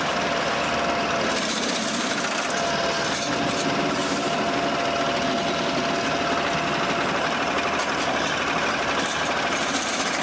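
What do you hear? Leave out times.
Engine and hydraulics of a rail-mounted tie-gang track machine running loud, a dense steady mechanical noise.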